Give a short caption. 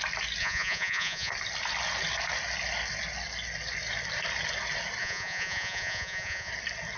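Sheets of tofu skin frying in a pan of oil.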